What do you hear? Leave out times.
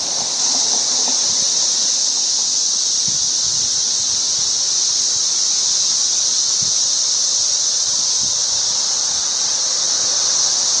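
Chorus of 13-year periodical cicadas: a steady, high-pitched drone that holds at one level without a break.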